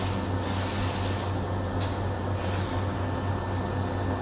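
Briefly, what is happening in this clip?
Steady factory-floor machinery and ventilation noise: a constant low hum with a few steady tones over an even airy hiss.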